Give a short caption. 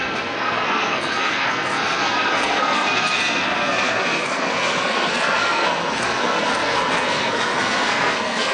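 A Boeing 757-300's two Rolls-Royce RB211-535E4B turbofans on landing approach: a steady jet rumble with several high whining tones that slowly fall in pitch as the airliner passes.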